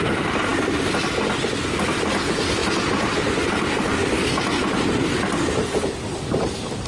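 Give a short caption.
Electric train on the Tobu Skytree Line passing close by, its wheels clicking rapidly over the rail joints.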